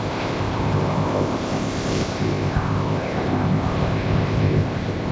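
Passenger coaches of a non-stop through train passing a station platform at speed: a loud, steady rush of wheel and rail noise with a low hum underneath.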